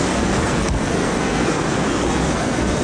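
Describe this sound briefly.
Whitewater river rapids rushing steadily around an inflatable kayak, with wind rumbling on the microphone.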